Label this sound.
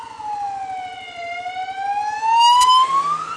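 siren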